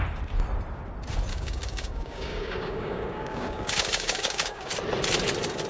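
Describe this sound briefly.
Battlefield gunfire: rapid bursts of rifle and machine-gun fire over a low rumble.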